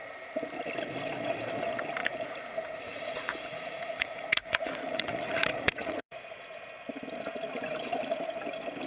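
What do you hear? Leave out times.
Underwater scuba breathing.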